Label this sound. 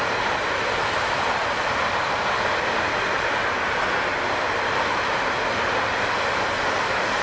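freight train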